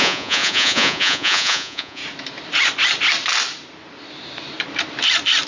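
Cordless impact wrench on the crankshaft pulley bolt, run in short bursts of rapid rasping clicks, three groups of them.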